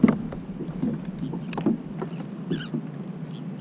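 Small waves lapping and slapping irregularly against a plastic fishing kayak's hull, with light knocks.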